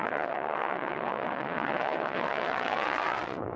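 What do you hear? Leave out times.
Military jet engines in successive runway clips.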